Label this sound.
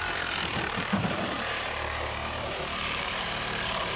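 power tool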